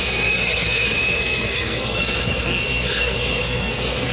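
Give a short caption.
Woodshop machinery running with a steady whooshing hum.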